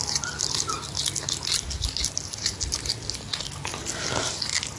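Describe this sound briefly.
A cat chewing and crunching a small whole raw fish: faint, irregular crunches and clicks from its teeth.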